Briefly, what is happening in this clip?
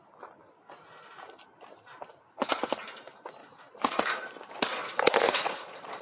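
Metal frame of a hanging punching bag knocking and rattling at a bolted joint as the bag is hit and shakes the whole stand.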